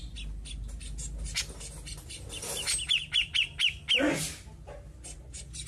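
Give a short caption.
Grey-cheeked bulbul (cucak jenggot) calling in four bouts of fast chatter.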